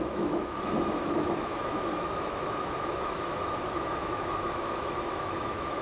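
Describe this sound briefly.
Berlin U-Bahn GI/1E small-profile train heard from on board as it accelerates away from a station.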